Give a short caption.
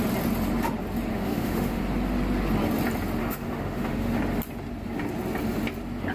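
Diesel engine of a Kobelco Yutani crawler excavator running steadily under load as the boom and bucket dig into dirt, with a few brief dips in level along the way. The engine has just been rebuilt, and the digging is its load test.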